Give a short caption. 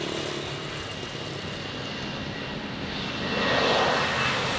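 Airbus A320 jet engines at takeoff power, a rushing noise with a thin steady high whine.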